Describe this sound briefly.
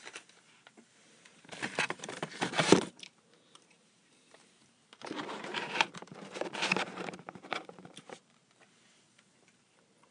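Small clear plastic packet crinkling as it is handled, in about four bursts with scattered small clicks between.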